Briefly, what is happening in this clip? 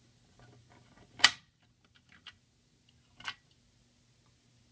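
Screwdriver turning in the lock of a metal-and-plastic fire alarm pull station, with small clicks and scrapes.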